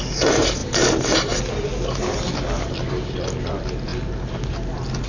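A person slurping black bean noodles (jjajangmyeon): two short, rasping slurps about half a second and a second in, then a quieter steady background.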